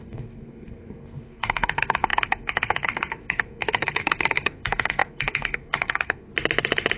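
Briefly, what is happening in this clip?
Typing on a Keychron K4 mechanical keyboard with lubed Glorious Panda tactile switches, a steel plate, a foam-stuffed case and ASA-profile keycaps: a quick run of keystrokes.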